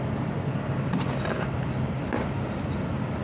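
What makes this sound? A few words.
brush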